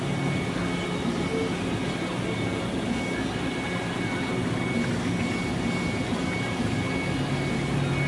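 Sodick AQ35L CNC ram EDM running while it machines: a steady mechanical hum with a thin, constant high whine over it.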